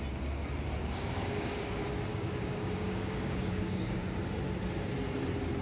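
Truck engine running as it drives slowly, heard from inside the cab, with a steady drone setting in about a second in.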